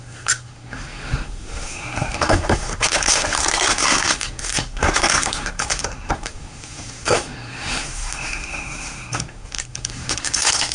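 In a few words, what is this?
card pack wrapper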